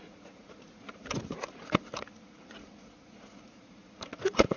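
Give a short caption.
Irregular light clicks and knocks of a plastic air-intake housing and its fittings being handled and pushed into place on the engine.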